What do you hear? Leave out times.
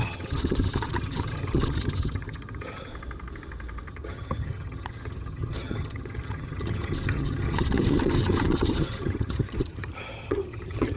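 Mountain bike riding fast down a dirt trail: the bike rattles and clatters over roots and bumps, with wind rumbling on the camera mic.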